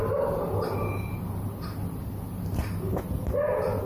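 Two short animal calls, about three seconds apart, over a faint steady low hum and a few light clicks.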